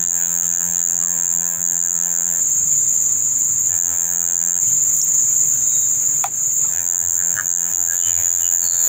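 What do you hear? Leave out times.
Forest insects droning steadily at a high pitch.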